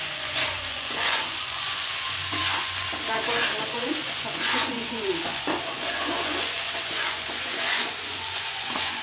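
Steel spatula scraping and knocking against a non-stick kadai as rice with vegetables is stirred and tossed, the strokes coming irregularly every second or so. Under them runs a steady sizzle of the rice frying in ghee.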